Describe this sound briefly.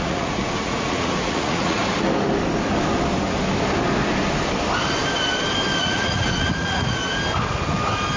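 Power tools running in a metalworking shop.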